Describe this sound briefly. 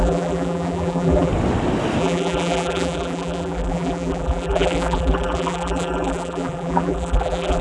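Sea waves surging and breaking, with wind buffeting the microphone.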